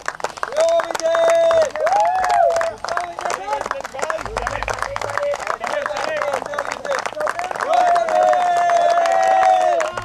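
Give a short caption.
A small group clapping steadily, many separate hand claps, for a medal presentation.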